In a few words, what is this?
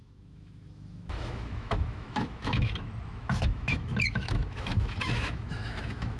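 hand tools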